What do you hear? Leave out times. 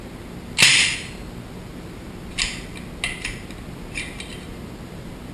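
Armsan A612 semi-automatic shotgun being taken apart by hand: a dozen or so sharp metallic clicks and clacks as parts come loose and are set down on the bench.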